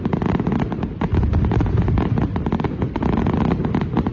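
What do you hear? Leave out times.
Aerial firework shells bursting in a dense, continuous barrage: rapid overlapping bangs and crackling, with several heavier, deeper booms standing out.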